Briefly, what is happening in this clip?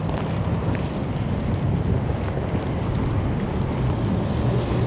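Steady rain with cars passing on a wet road, their tyres hissing through the water.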